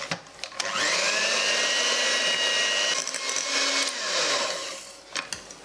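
Electric hand mixer with wire beaters mixing flour into cake batter in a glass bowl: the motor whine rises as it comes up to speed about a second in, runs steadily, then winds down and stops about four to five seconds in. A few light clicks and knocks before it starts and near the end.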